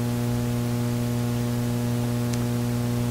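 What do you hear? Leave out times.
Steady low electrical mains hum with a stack of overtones over a faint hiss.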